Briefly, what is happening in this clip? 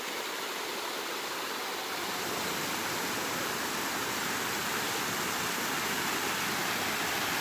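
Small waterfall spilling over rock ledges into a pool.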